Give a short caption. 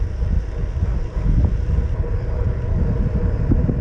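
Wind buffeting an action camera's microphone on a bicycle riding fast.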